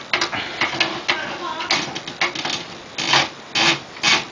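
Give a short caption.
Platen roller of a 1968 Commodore 2200 portable manual typewriter being worked back into its carriage: a series of clicks and short rasping scrapes of metal and rubber.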